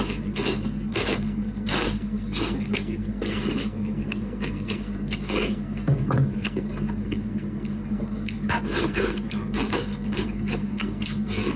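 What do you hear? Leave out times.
Close-miked eating: a person biting, chewing and gnawing meat and cartilage off pieces of a braised animal head, with irregular wet clicks and crunches throughout. A steady low hum runs underneath.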